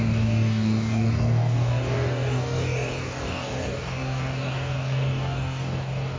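Second-generation Dodge Ram's 5.9 L Cummins inline-six diesel running hard under heavy load while pulling a weight sled, a loud steady drone whose pitch shifts slightly a couple of seconds in.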